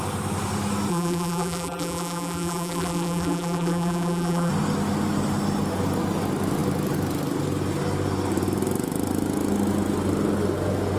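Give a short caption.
Heavy diesel engines of loaded Hino 500 tractor-trailers labouring up a hill, one truck passing close after another. It is a steady, deep engine drone whose pitch pattern changes as each new truck comes by.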